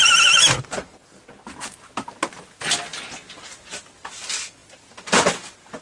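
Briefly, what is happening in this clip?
A kids' electric ride-on motorbike's rear tyre spins in place on a painted board in a mini burnout, with a loud wavering squeal over the motor's hum.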